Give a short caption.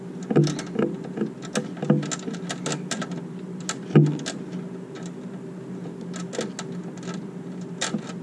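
Ratchet wrench clicking in irregular runs as a nut is tightened onto a mounting stud.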